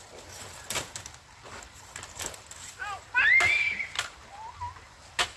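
A few sharp knocks about a second apart, with a brief high-pitched gliding call, the loudest sound, a little past the middle.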